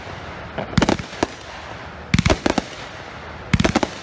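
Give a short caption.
Cutting Edge Fireworks' Gun Runner multi-shot aerial firework going off.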